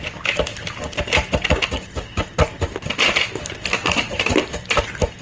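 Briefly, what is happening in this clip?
Wooden chopsticks stirring melting sugar in a small metal saucepan, in quick irregular clicks and scrapes against the pan. Early on the sugar is still grainy.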